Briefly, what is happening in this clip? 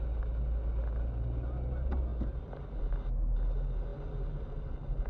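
Road and engine rumble inside a moving car's cabin, swelling and easing as the car's pace changes in traffic.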